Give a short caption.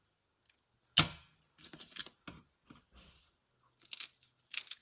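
Kitchen scissors snipping the antennae and whiskers off prawns over a stainless steel bowl.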